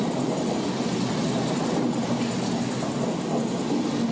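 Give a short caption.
Rajdhani Express LHB passenger coaches rolling past close by as the train pulls out: a steady, loud rumble of steel wheels on the rails, with a few faint clicks.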